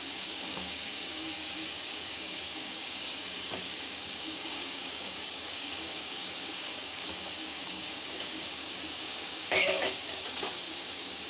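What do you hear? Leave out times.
Steady hiss of a gas stove burner flame with vegetables sizzling in a kadhai.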